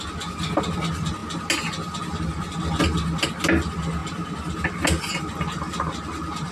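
Small knife cutting okra pods into pieces: a handful of sharp, short clicks as the blade snaps through the pods, the loudest about three and a half and four and a half seconds in, over a faint steady hum.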